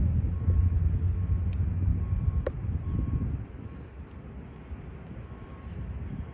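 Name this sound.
traffic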